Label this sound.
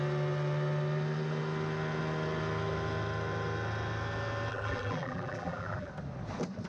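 outboard motor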